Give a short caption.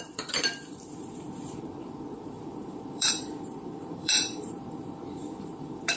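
A metal spoon clinking and scraping against a plate now and then while someone eats, about twenty sharp clicks at irregular intervals, some in quick pairs. A faint steady hum lies underneath.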